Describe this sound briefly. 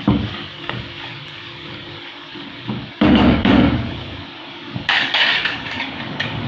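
Minced meat sizzling in a frying pan with onions, while a wooden spoon stirs and breaks it up, knocking and scraping against the pan at irregular moments.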